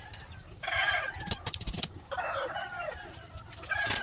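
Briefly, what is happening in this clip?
Chickens clucking, with roosters crowing, repeated calls throughout. A few sharp knocks come from the bamboo frame being handled.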